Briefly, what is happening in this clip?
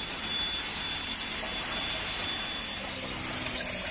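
Water running and trickling as a steady wash of noise.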